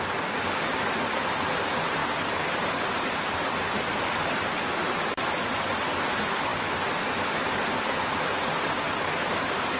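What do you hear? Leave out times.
Mountain valley stream flowing: a loud, steady rush of water.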